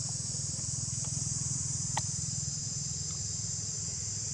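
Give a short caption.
Steady outdoor background: a continuous high-pitched hiss over a low rumble, with a couple of faint clicks.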